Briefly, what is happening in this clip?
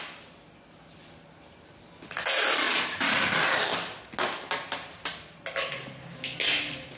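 Packing tape being pulled off its roll and stuck onto a cardboard box in several loud rips.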